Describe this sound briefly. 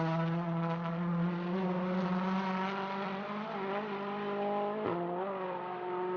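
Volvo S60 Polestar TC1 race car's turbocharged 1.6-litre four-cylinder engine at racing speed, passing loudly, its note climbing and dropping through gear changes.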